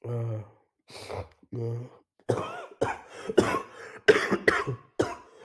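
A man coughing in a long fit of about a dozen harsh coughs, the first few with a throat-clearing rasp, coming faster and louder around the middle.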